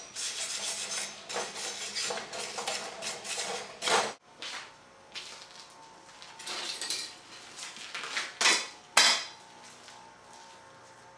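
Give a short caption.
A hand-held steel wire brush scrubbing back and forth over fresh welds on a mild-steel square-tube frame: a run of rapid, scratchy strokes, cleaning up the welds.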